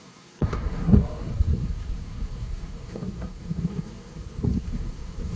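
Scattered small clicks and knocks of a Land Rover Perentie sliding-window catch being fitted and worked on the door's sliding window, over a low rumble, with a sharper click near the end. The first moment is near silent.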